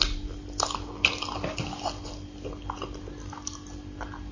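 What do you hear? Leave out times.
Close mouth sounds of a person eating rice and stew with meat by hand: soft chewing with many short, sharp smacks and clicks scattered throughout.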